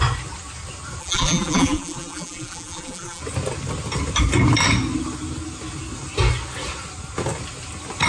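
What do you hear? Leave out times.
Dishes and bowls clattering as they are set into a dishwasher rack.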